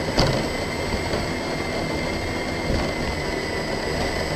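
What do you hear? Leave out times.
Onboard sound of a Redcat Wendigo 1/10 RC truck driving: a thin drivetrain whine that rises and falls with speed over a steady rumble of tyres on the path.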